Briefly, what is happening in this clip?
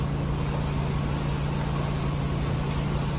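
Cardboard shipping boxes being handled and loaded into a plastic wheeled utility cart.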